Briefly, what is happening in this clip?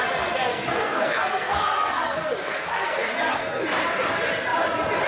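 A basketball bouncing on the hardwood floor of a gymnasium during play, with players' and spectators' voices echoing through the hall.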